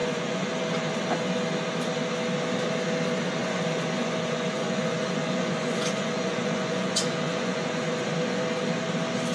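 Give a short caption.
Steady whirring hum of a Ninja Foodi XL Grill's fan while it preheats on air crisp, with a few sharp snips of kitchen shears cutting through catfish.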